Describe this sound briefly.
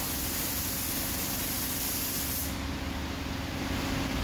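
Orbital sander running with a steady whine on filler on a bus body panel.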